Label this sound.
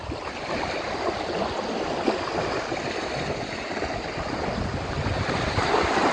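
sea waves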